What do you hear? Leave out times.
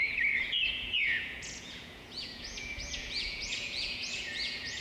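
Many birds calling at once in a dawn chorus, fading in after a brief silence: dense, overlapping, high chirps and short rising-and-falling calls.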